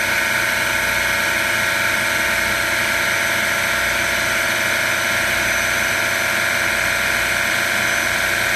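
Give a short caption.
Milltronics RW15 CNC vertical machining center running under power: a steady high-pitched whine over a constant low hum.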